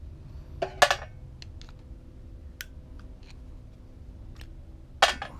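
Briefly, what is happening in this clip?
Light metal clicks and clinks from a small screwdriver working the adjustment screws of a lawnmower carburetor held over a metal drip tray.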